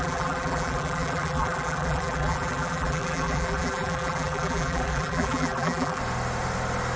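Air compressor running with a steady drone, and a few faint knocks about two and a half and five and a half seconds in.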